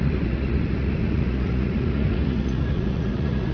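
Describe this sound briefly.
Steady road and engine rumble inside a moving car.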